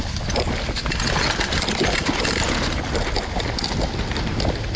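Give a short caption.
Wind rushing over the microphone as a mountain bike descends a steep, rooty, rocky dirt trail, with the tyres rumbling over the ground and frequent clatters and knocks from the bike hitting roots and rocks.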